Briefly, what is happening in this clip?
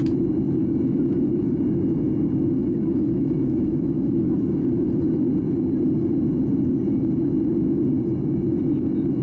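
Steady, even in-cabin roar of a Boeing 737-800 airliner in flight, its engine and airflow noise heard from a window seat over the wing.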